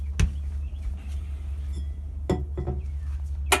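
Two sharp metal clinks from the RV's oven and range being handled, one about half a second in and a louder, briefly ringing one near the end, over a steady low hum.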